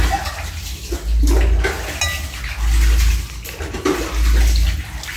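Metal spoon clinking and scraping on a ceramic plate of rice while eating, with chewing between scoops. A low rumble swells and fades about four times underneath.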